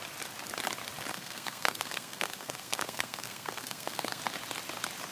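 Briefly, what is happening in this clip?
Steady rain falling on the water of a pond, an even hiss made of many fine drop ticks, with a few soft low bumps.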